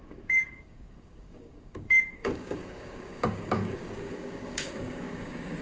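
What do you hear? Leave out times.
HP LaserJet Pro MFP M127fw laser printer.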